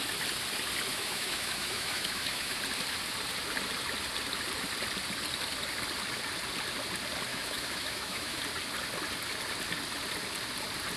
種瓜坑溪, 埔里鎮桃米里, Taiwan - Walk along the stream
Walk along the stream